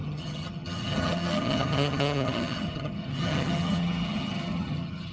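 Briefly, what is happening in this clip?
Demolition derby car engines running, heard from inside a stripped-out derby car: a steady idle with the engine note rising and falling several times as engines are revved.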